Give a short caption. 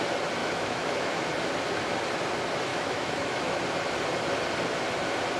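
Steady, even background hiss with no clear source.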